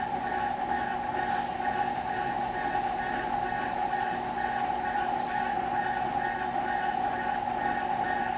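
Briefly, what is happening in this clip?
Victor engine lathe running with a steady gear whine and a fast pulsing above it.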